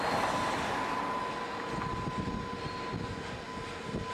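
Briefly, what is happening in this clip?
Freight train running along the track.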